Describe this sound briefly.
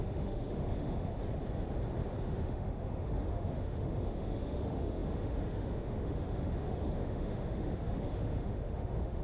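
Loud, steady wind rush buffeting the microphone of a camera riding along on a triathlon bike at descending speed, with a thin steady high tone running above it.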